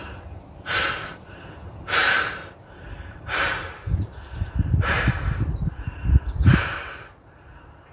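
Mouth-inflating a vinyl inflatable pool: breaths drawn in and puffed into the valve, about seven in a row, roughly one every second or so. Low rustling of the handled vinyl comes through in the middle.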